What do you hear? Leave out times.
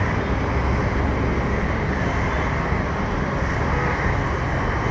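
A siren wailing in uneven sweeps, each rising quickly and falling slowly, over the low steady roar of an airliner's jet engines.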